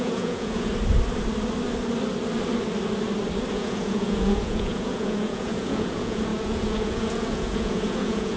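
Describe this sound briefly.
Many honey bees buzzing together at a hive in a steady, even hum.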